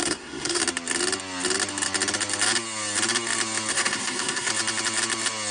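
Yamaha 125ZR's single-cylinder two-stroke engine revved through its barrel exhaust. It starts with a rapid series of throttle blips, each quickly rising and falling in pitch, then holds at steady revs for a few seconds, and drops and climbs again near the end.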